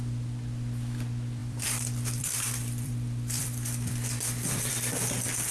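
A plastic bag of styrofoam eggs rustling and crinkling in short, irregular bursts as it is handled, over a steady low electrical hum.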